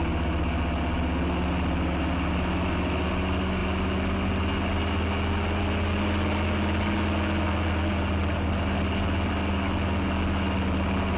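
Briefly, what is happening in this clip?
Original Austin 7 side-valve four-cylinder engine at racing speed, heard from inside the car.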